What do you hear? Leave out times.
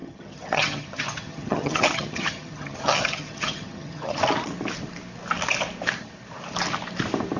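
Slime being squeezed and kneaded by hand: short, wet squelches and pops.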